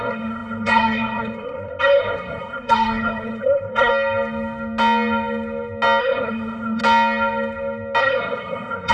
Escautpont US, Escautpont, France - Escautpont (Nord) - église St-Armand
Escautpont (Nord)
église St-Armand
Volée cloche grave
23 April 2021, 10:00